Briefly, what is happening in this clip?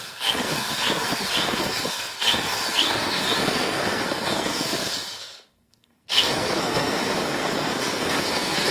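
Electric drill with a step drill bit boring through a clamped metal backing plate, with squeals as the bit cuts the metal. It runs in three bursts.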